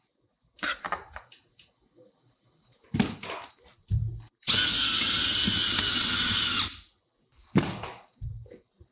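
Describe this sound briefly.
Small electric motors of a Lego car whining through their gears as they drive the wheels, in four separate runs.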